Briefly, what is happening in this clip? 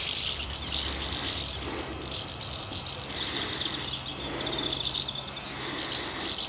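A flock of house martins calling in flight overhead.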